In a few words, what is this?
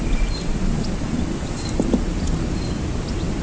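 birds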